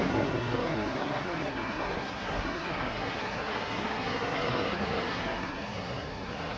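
Sea surf washing onto a beach: a steady rush of waves that grows a little louder about four and a half seconds in.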